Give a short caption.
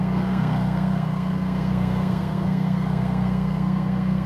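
A motor vehicle's engine running steadily with a constant low hum.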